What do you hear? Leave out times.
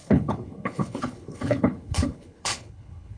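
A metal tortilla press being worked over a ball of corn masa in plastic: a run of knocks and clatters as the plate and lever are pressed down and lifted.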